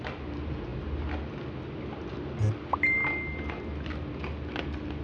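Dog eating dry kibble from a plastic bowl: scattered crunches and clicks of kibble against the bowl, over a steady low hum. About two and a half seconds in, a brief knock and then a short high steady tone, the loudest sound.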